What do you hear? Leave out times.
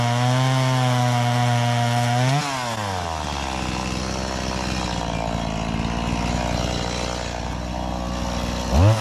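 Gas chainsaw revving into cuts in wood.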